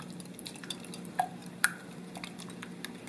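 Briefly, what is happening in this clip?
Wire whisk beating egg yolks and honey in a glass bowl, the whisk clinking against the glass in quick, irregular strikes, each with a short ring.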